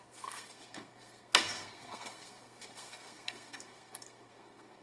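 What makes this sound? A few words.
hand tools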